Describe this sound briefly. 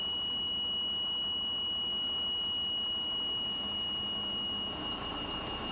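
Caterpillar D8H bulldozer's diesel engine running under load as the machine creeps slowly, with a steady high-pitched whine over the engine.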